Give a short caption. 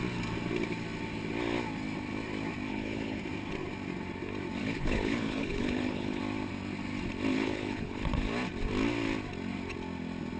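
Dirt bike engine being ridden hard, its pitch rising and falling over and over as the throttle is opened and closed, with a few sharp knocks along the way.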